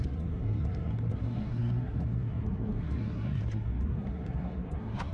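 Steady low rumble of rushing spillway water, with scattered light clicks from handling a spinning reel, one louder click near the end.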